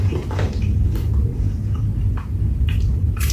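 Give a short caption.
Cheese curls being chewed and a foil crisp packet crinkling as a hand reaches into it for more.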